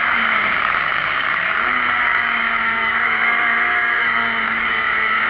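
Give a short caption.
Renault Clio Sport rally car at full speed, heard on board. The engine climbs in pitch and drops back through the gears.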